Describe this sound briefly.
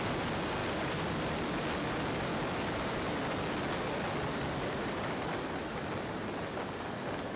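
Motor and propeller of a radio-controlled T-28 Trojan model airplane, heard from a camera mounted on the plane, under heavy wind rush.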